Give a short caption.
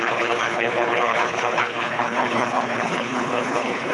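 Sikorsky S-76 helicopter passing low overhead.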